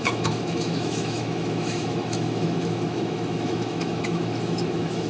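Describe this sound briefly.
Soft scuffing and dabbing of a paper tissue patting a raw fish dry, with small scattered clicks, over a steady low hum.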